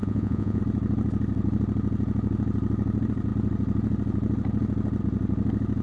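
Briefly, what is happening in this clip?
Triumph Scrambler motorcycle engine running steadily as the bike rides along a dirt path.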